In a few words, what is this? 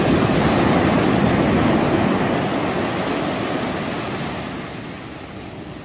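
wind and waves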